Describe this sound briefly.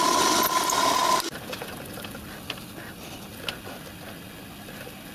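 Milling machine running with an end mill cutting a slot in a metal coupler block.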